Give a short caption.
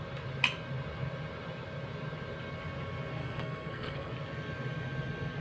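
Stick (arc) welding electrode being struck against steel to start the arc.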